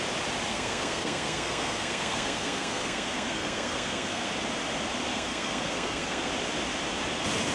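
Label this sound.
waterfall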